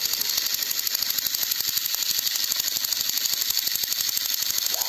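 Battery-powered toy train engines running along plastic track, their small motors and gearboxes giving a rapid, even clicking.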